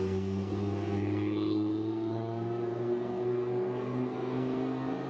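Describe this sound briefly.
2016 Audi RS 3's turbocharged 2.5-litre five-cylinder engine under hard acceleration. The revs climb and fall back repeatedly through a series of upshifts.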